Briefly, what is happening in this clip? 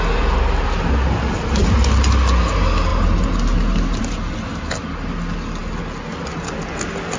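Guinea pigs munching lettuce: a quick run of crisp crunching clicks as they bite and chew the leaves, with leaves and bedding rustling.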